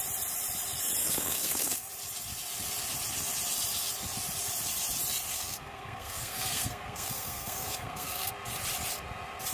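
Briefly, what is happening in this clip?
A handheld rotary tool whines against a mahogany vase turning on a wood lathe.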